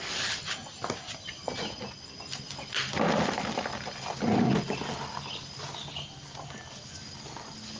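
Fermented grass silage being pulled by hand out of a tipped plastic drum and dropped into a plastic basin: rustling with scattered clicks and soft thumps, loudest between about three and four and a half seconds in.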